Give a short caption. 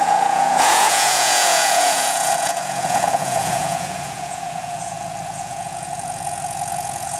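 2010 Chevrolet Camaro engine fitted with SLP headers, high-flow catalytic converters and the stock rear exhaust, heard from behind the tailpipes.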